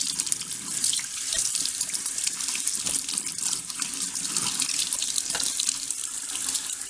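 Warm tap water running from a bathroom faucet and splashing over a plastic printhead into the sink basin, a steady hiss that grows louder about half a second in as the stream hits the part.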